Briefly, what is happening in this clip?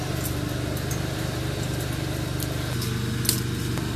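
A motor or engine running steadily, a low even drone, with scattered light clicks over it.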